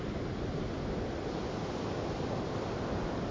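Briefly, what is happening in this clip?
Ocean waves breaking and washing in the shorebreak, a steady roar of surf that swells with each wave, with wind buffeting the microphone.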